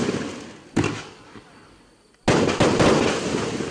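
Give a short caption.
Raccoon Fireworks 'Intertwined' 24-shot, 500-gram consumer cake firing: about six quick shots.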